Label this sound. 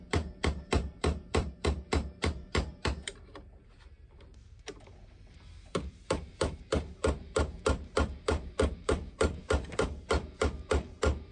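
hammer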